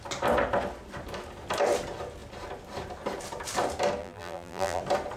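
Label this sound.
drill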